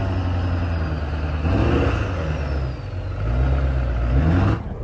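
Lifted diesel pickup truck's engine revving as it drives, climbing in pitch twice, about two seconds in and again near the end, before dropping off.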